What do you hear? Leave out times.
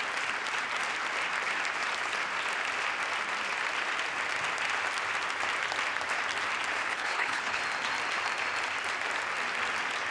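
A large audience applauding, dense steady clapping that keeps up without a break.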